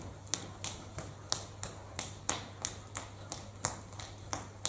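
Sharp taps in an even rhythm, about three a second, over a steady low hum.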